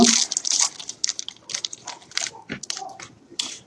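Trading-card pack wrapper crinkling and cards being handled as a pack is opened: a busy run of small, quick crackles and ticks.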